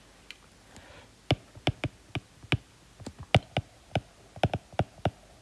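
Stylus tapping and clicking on a tablet screen during handwriting: a run of irregular sharp clicks, several a second.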